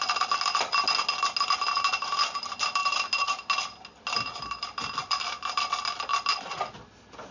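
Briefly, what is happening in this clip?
Marker pens rattled and shaken inside a drinking glass.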